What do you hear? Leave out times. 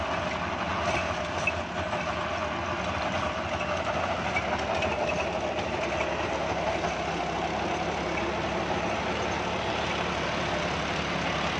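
John Deere 5075E tractor's diesel engine running steadily while it drives a gear-drive rotary tiller through the soil, the tiller's blades churning earth and crop debris in a dense, continuous mechanical din with scattered knocks.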